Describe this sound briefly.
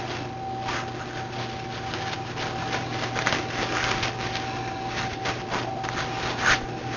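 Irregular crackling and knocking from a handheld camera being moved and handled.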